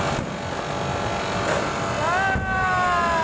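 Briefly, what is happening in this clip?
Fireworks bursting and crackling over a steady city din, with scattered sharp pops.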